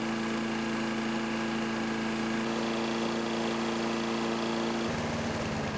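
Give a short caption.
Toro Recycler lawn mower's single-cylinder engine running steadily at a fixed throttle with its governor disconnected, at about 3,360 RPM, with a few abrupt jumps in pitch where takes are spliced together.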